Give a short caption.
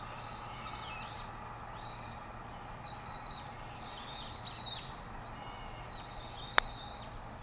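Birds calling over and over in short chattering phrases above a steady low outdoor hum.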